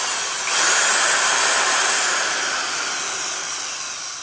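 Porter-Cable #372 half-inch drill running free with an empty chuck, its motor and gears whining steadily. The whine swells again about a second in, then slowly fades as the drill winds down.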